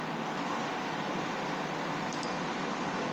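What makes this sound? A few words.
computer mouse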